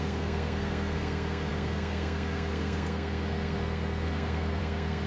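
John Deere skid steer's engine idling: a steady, unchanging hum.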